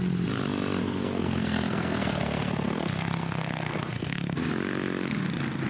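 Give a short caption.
Sport quad (ATV) engines running and revving, the pitch rising and falling again and again.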